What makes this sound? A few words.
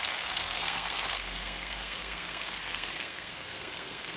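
frying oil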